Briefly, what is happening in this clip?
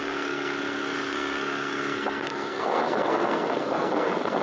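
1956 Johnson two-stroke outboard running steadily at wide open throttle, pushing the boat without getting it on plane, a lack of top-end performance that the owner blames on a worn propeller.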